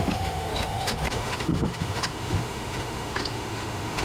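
A few scattered light clicks and taps of hand tools at work on cover bolts, over a steady faint hum.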